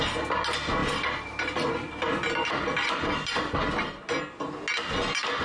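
Steel pry bar striking and scraping against a cast iron radiator, a run of irregular metallic clanks as it levers the sections apart.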